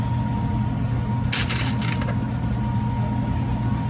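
A few light clicks and rustles from hands handling fleece and a plastic sewing clip, bunched together about one and a half seconds in, over a steady low hum.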